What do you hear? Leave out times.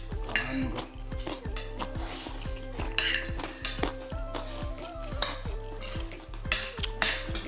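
Metal chopsticks and spoons clinking and scraping against ceramic plates while eating noodles, many quick small strikes throughout.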